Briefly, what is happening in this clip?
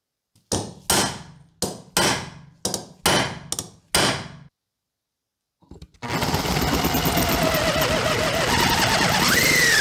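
A quick run of about seven sharp metal knocks.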